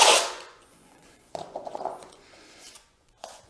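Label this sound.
masking tape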